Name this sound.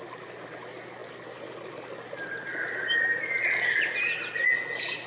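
songbird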